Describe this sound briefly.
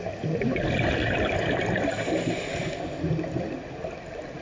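Scuba diver breathing through a regulator close to the camera, heard through the underwater housing.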